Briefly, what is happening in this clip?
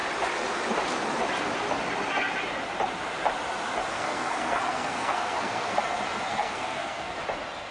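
A diesel-hauled passenger train passing close by.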